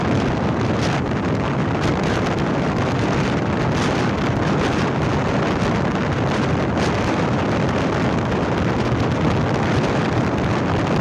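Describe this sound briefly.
Steady wind buffeting the microphone mixed with the Yamaha Ray ZR 125 scooter's 125 cc air-cooled single-cylinder engine running at full throttle near its top speed, as the scooter climbs from about 76 to 91 km/h.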